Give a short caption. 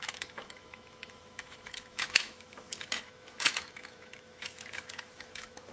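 Transformers G1 Sixshot figure's parts clicking and snapping irregularly as it is transformed by hand into its Jeep mode.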